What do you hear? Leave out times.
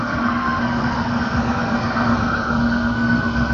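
Police siren in slow wail mode.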